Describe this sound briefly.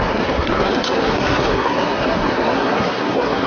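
Fast, shallow river current rushing steadily, with a few small knocks and clicks.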